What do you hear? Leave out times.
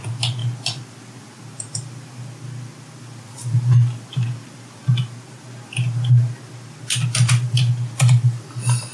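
Typing on a computer keyboard: irregular short keystroke clicks in bursts with pauses between them, as numbers are keyed in.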